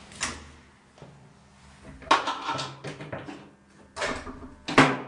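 Metal doors of a 1942 Siemens elevator being shut: a series of knocks and clanks, each ringing briefly, the loudest about four and a half seconds in.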